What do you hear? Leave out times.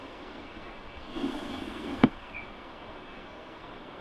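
A 60-degree wedge striking a golf ball on a chip shot.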